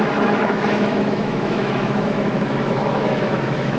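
A steady engine drone holding one pitch throughout.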